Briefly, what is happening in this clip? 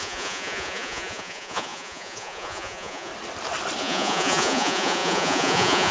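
Rushing water.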